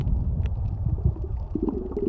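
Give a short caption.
Underwater bubbling and gurgling from scuba divers' exhaled bubbles, over a low rumble with scattered small clicks.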